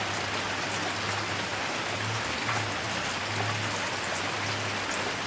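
Steady light rain falling on wet ground and water-filled trenches, with scattered single drops heard as faint clicks.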